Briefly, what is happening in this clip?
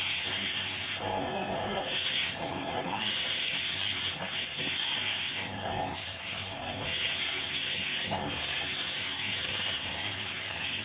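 Vacuum cleaner running, a steady hiss over a low hum.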